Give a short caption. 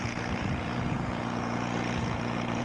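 A diesel semi-truck engine idling: a steady low drone with a constant hum that does not change pitch.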